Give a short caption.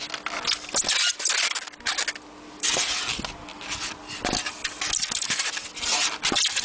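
Polystyrene foam packing inserts and a cardboard box being handled and rubbed together: an irregular run of loud scraping and rustling, broken by a few short pauses.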